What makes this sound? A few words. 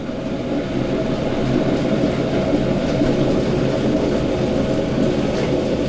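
kitchen appliance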